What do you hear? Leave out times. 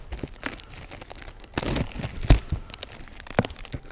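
Cardboard box being torn open by hand, with ripping, crinkling packaging and a couple of thuds.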